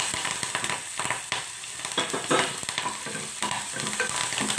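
Hot oil sizzling and crackling as a tempering of dals, mustard seeds, green chillies and curry leaves is stirred with a spatula in a pressure cooker. Many small pops and spatula scrapes run over the steady sizzle.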